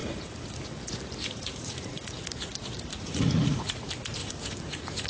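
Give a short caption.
Marmoset chewing and licking soft food close to the microphone: a steady run of small wet clicks and smacks.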